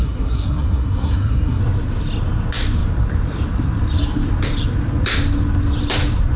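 Outdoor ambience: a low steady rumble with small birds chirping now and then, and four sharp clicks between about two and a half and six seconds in.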